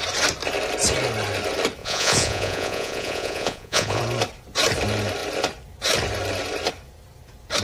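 Rotary telephone dial being turned and whirring back, several digits in a row, with short pauses between them, while an international call is dialled.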